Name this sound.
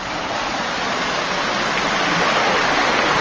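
water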